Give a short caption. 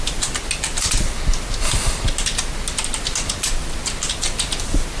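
Typing on a computer keyboard.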